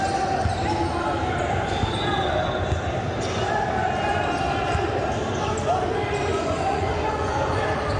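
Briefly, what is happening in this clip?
A basketball bouncing on a hardwood gym floor during play, with players' and spectators' voices carrying through the large, echoing hall.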